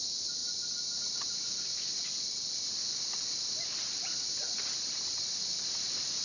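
Steady high-pitched drone of a rainforest insect chorus, with a few faint light clicks.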